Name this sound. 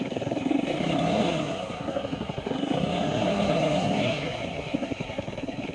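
motorcycle engine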